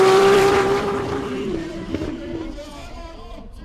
Soundscapes > Other
Sounds from Wildcards Drag Race 2025